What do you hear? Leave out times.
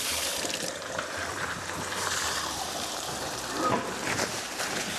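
Chicken pieces and a heap of sliced onions sizzling in a stainless-steel pan over fairly high heat as they are stirred and turned.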